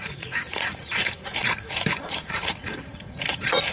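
Pieces of catla fish being cut on an upright curved boti blade and handled wet: a run of irregular scraping and squelching clicks, with two louder sharp clicks near the end.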